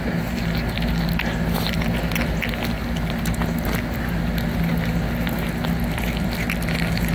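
Two kittens chewing and tearing at raw turkey giblets, with scattered small wet clicks and smacks from biting. A steady low hum runs underneath.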